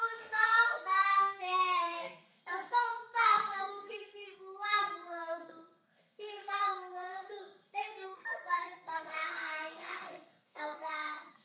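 A young boy singing unaccompanied, in several phrases separated by short breaths and pauses.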